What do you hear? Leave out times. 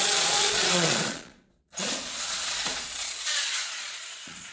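Corded electric drill boring into a wall.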